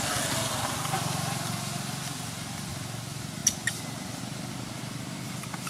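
Steady low hum of distant motor traffic, a little louder in the first two seconds, with two light clicks a little past the middle.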